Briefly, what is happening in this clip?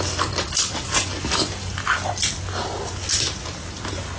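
Close-up eating sounds: a person biting and chewing a crisp sesame flatbread sandwich, with many small crunches and mouth clicks.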